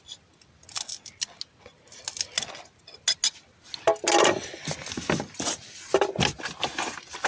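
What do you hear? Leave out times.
A metal spoon stirring and scraping through a crunchy food mix in a steel bowl: irregular crunching and scraping with occasional clinks of spoon on steel.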